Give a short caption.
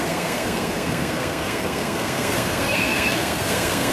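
Ocean surf.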